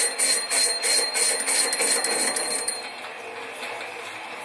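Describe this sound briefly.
Sieg SC4 lathe turning a cast-iron flywheel under power feed.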